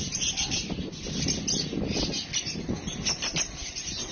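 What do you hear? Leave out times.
A flock of caged African lovebirds chirping constantly, many shrill overlapping calls, with wings flapping and rustling among them.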